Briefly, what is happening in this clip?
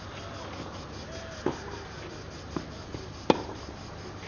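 Tennis ball struck back and forth in a rally on a clay court.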